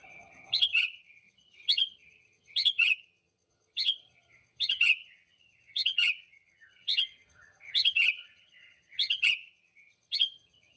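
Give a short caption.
Sooty-headed bulbul (kutilang) calling.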